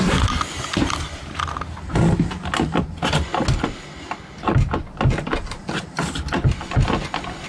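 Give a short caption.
Handling sounds at an RV's 12-volt fuse panel: a few sharp knocks and thunks as a fuse is pushed back into its slot.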